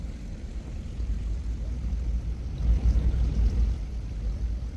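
A low, uneven rumble that swells to its loudest about two and a half seconds in.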